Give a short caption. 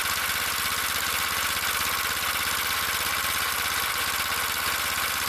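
Homemade snowmobile's engine running steadily, holding an even note with no change in revs.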